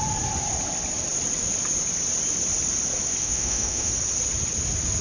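Steady, high-pitched chorus of summer cicadas, over a low rumble of wind on the microphone.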